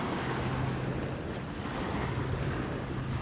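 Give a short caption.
Wind blowing across the microphone in uneven gusts, with a low steady hum underneath.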